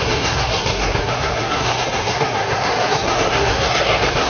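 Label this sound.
steam train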